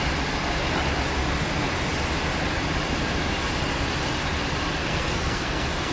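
Passenger train coaches rolling slowly through the station: a steady, noisy rumble without horn or distinct wheel clicks.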